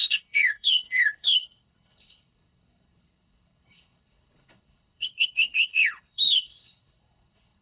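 Common iora calling in two bursts of short, clear, downward-slurred whistles. The first burst opens with a rough note and runs for under two seconds; the second, about four and a half seconds in, is a quick run of about five notes ending in a longer falling whistle.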